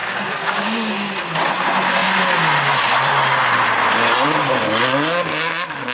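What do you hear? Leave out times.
Renault Clio rally cars driven flat out on a dirt stage, engines revving high and dropping again and again as they shift and lift for corners, with tyre and gravel noise.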